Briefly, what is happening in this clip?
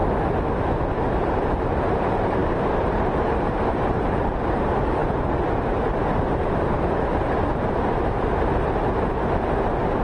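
Steady road and wind noise from a vehicle travelling at highway speed: a constant even rush with no changes or separate events.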